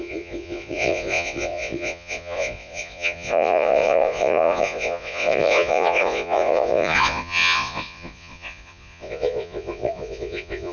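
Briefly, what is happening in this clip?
Muffled underwater sound heard through a diving camera.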